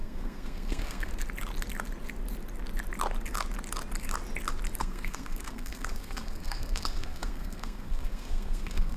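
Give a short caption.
A raccoon chewing and crunching an insect held in its paws, with irregular crackling crunches throughout.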